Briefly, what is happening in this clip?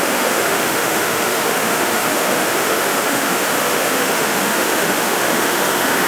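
Water pouring over a low concrete dam spillway: a steady rushing hiss.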